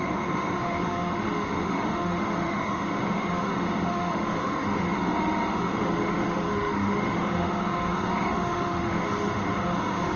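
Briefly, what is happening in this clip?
Ankarsrum 6230 stand mixer running steadily while it kneads bread dough: a constant motor hum that holds one speed.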